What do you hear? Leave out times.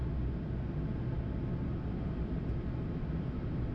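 Steady in-flight noise on a Boeing 787-9 flight deck: an even rush of air over a low rumble, unchanging throughout.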